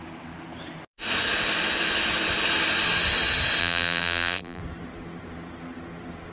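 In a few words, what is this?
drill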